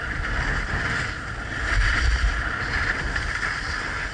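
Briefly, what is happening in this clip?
Skis sliding and scraping over groomed snow on a downhill run, a steady hiss that swells and eases with the turns, with wind rumbling on the microphone.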